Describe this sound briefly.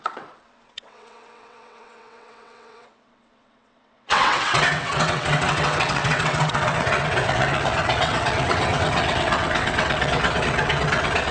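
1999 Harley-Davidson Ultra Classic's Twin Cam 88 V-twin with an aftermarket Vance & Hines exhaust. A few clicks and a short faint hum come first.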